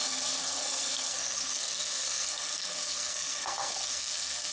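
Strained puree poured into hot butter and oil in a cooking pot, sizzling steadily as it hits the hot fat, with a single click about three and a half seconds in.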